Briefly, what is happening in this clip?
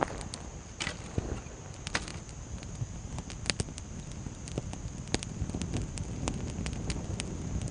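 Newly lit campfire of small kindling catching on a burning tinder bundle: dry twigs crackling and popping irregularly over a low rush of flame that builds slightly. Crickets chirp steadily behind it.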